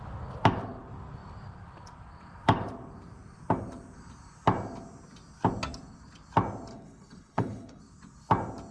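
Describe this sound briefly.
Sharp metallic knocks, each with a short ring.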